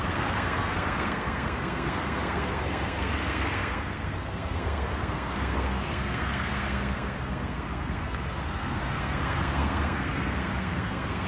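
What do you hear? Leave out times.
Road traffic on a multi-lane city street: cars passing one after another, their tyre and engine noise swelling and fading in turn over a steady hum.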